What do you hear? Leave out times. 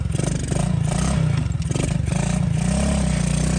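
Lifan 125cc single-cylinder four-stroke engine in a Honda SL70 minibike idling steadily as it warms up after its first start of the day.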